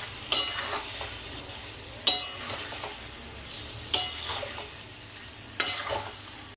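Marinated chicken sizzling in oil in an aluminium kadai while a steel spatula stirs it, the spatula clanking against the pan four times, once every second and a half or so. The sound stops abruptly near the end.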